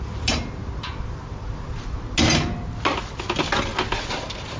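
Metal strainer and tongs clanking against a stockpot as deep-fried fish pieces are lifted out of the oil. There is a sharp knock about half a second in, then one loud clank with a short ring about two and a half seconds in, followed by a run of light rattling clicks.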